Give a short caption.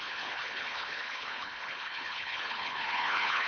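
A toy electric train running round its plastic track.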